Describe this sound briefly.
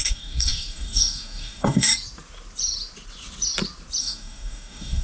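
Small birds chirp throughout, over a low wind rumble on the microphone.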